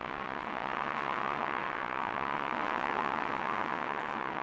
The leaning clock of Belfast which would have passers from the Lagan River or the City Centre, had very few people completing their government-issued daily activity. There were more cars and buses then there were people.